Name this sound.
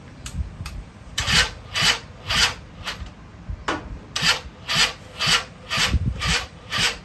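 scraping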